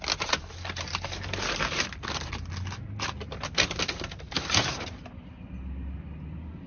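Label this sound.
food packaging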